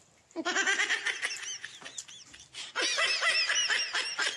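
High-pitched laughter in quick repeated bursts, starting about half a second in, pausing briefly, then coming back louder at about three seconds.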